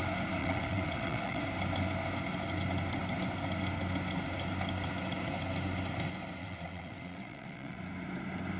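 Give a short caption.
Kubota DC-70 Plus combine harvester running steadily while harvesting rice: its diesel engine and threshing gear make a continuous drone with a regular low throb.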